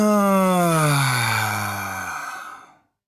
Sound effects > Human sounds and actions
Man- Sigh, weary exhalation 1
A man's weary sigh
human, voice, vocal, tired, sigh, male, exhalation